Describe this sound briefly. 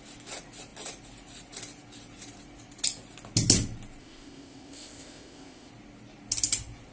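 Large steel tailor's shears snipping through stiff buckram in short, crisp cuts, with the stiff sheet rustling.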